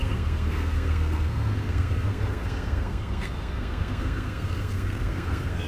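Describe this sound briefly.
City street traffic.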